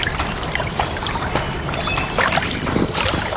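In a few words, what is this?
knife sharpening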